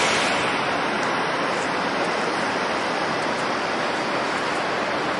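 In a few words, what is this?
rain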